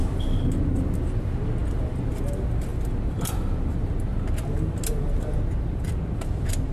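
Scattered light metallic clicks and taps from hand work on a truck's clutch release bearing inside the bell housing, over a steady low background rumble.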